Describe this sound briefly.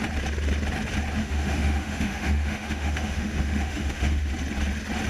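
Bell Boeing V-22 Osprey tilt-rotor running, its twin turboshaft engines and proprotors making a steady rush.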